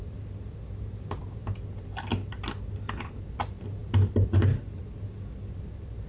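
USB cable plug knocking and scraping against a glossy plastic panel and pushed into a USB port: a run of small sharp clicks over about three seconds, the loudest three close together about four and a half seconds in as the plug goes home.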